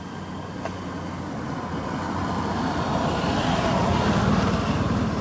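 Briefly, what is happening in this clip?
Road traffic going past.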